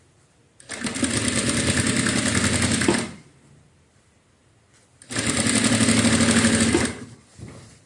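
Electric sewing machine stitching through fabric in two runs of a couple of seconds each: the first beginning about half a second in, the second near the middle. It falls quiet between them while the fabric is repositioned.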